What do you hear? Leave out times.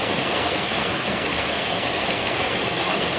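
Steady rush of flowing water, an even hiss without breaks.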